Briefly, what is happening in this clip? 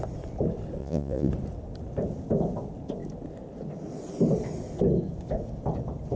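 Irregular knocks and thumps against a jon boat's metal hull as a landing net holding a large pickerel is hauled aboard, over a steady low rumble.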